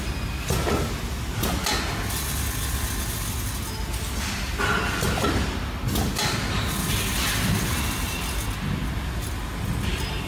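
Seed counting machine running: a steady low hum from its vibratory feeder, with sharp clicks every few seconds, loudest about 1.5 seconds in and again about 6.5 seconds in.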